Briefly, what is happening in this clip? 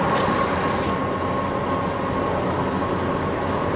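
Steady road noise inside a car's cabin as it cruises on a concrete motorway: tyre rumble with a thin steady tone and a few faint ticks.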